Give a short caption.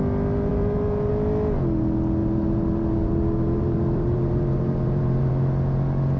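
A naturally aspirated 4.0-litre flat-six (Porsche 992 GT3) and a naturally aspirated 6.2-litre V8 (Corvette C8 Stingray) accelerating flat out from a standing start in a drag race. The engines rev.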